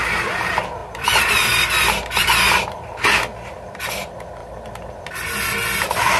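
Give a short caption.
Radio-controlled toy wheel loader's small electric motors and plastic gearboxes whirring in several stop-start bursts as it works its bucket in sand.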